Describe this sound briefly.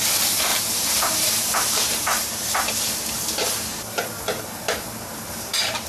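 Minced chicken sizzling in a hot wok while a metal wok ladle stirs and scrapes it. The ladle knocks against the wok in irregular sharp clicks.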